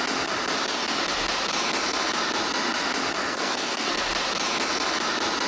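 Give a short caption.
Ghost-box (spirit box) radio sweep played through a small koala-shaped speaker: a loud, steady hiss of static.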